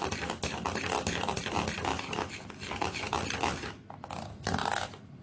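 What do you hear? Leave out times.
Metal spoon scraping and clinking against a glass bowl while stirring a thick batter of crushed chocolate sandwich cookies and milk: a rapid, uneven run of strokes.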